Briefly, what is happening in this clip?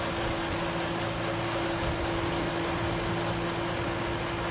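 Farm tractor engine running steadily as it tows a wooden hay wagon.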